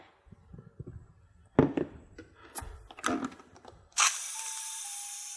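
A blender jar knocked down onto its base and its lid handled, a few sharp knocks and clicks. About four seconds in, a sudden loud hiss with a faint whistle, fading over about a second and a half: air rushing back into the Vidia BL-001 vacuum blender's evacuated jar as its vacuum is released.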